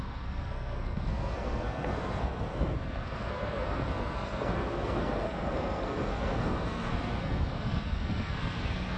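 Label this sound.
haul truck engine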